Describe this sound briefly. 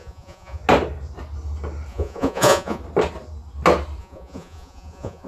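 Plastic body panels of a Honda Vision scooter knocking and clacking as they are pulled and worked loose by hand, in several sharp knocks.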